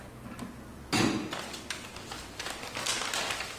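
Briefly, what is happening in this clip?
Things being handled on a desk.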